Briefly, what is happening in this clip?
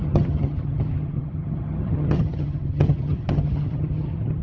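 Aerial fireworks shells bursting overhead.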